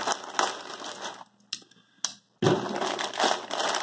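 A plastic poly mailer bag slit open with a blade and crinkling as a hand pulls it open and reaches inside: bursts of crinkling with a couple of sharp clicks, then steady crinkling from a little past halfway.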